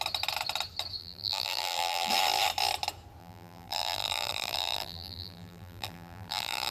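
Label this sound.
fishing reel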